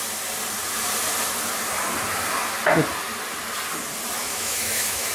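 Water just added to a hot pan of oil and spiced masala, sizzling and hissing steadily as it boils off in steam. One short sharp knock about three seconds in.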